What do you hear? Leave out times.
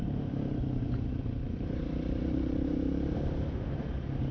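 Off-road machine's engine running while riding a trail.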